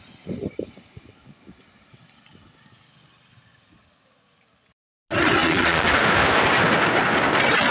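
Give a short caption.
Vehicle driving on a wet road, heard from inside.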